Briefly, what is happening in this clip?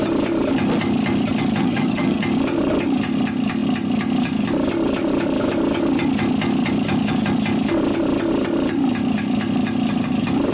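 Two-stroke brush-cutter engine of a homemade go-kart running through a welded straight-through exhaust.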